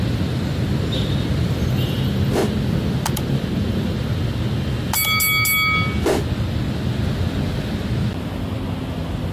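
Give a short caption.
Steady rumble of road traffic from cars, trucks and motorcycles on a busy multi-lane road.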